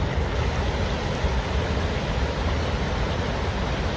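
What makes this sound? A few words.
stream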